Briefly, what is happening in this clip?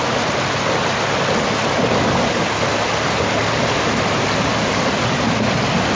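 Creek water rushing steadily over rocks.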